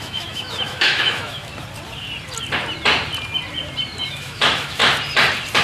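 Kitchen knife cutting and scraping a whole fish on a wooden chopping board: short rasping strokes, a few at first, then about two a second near the end.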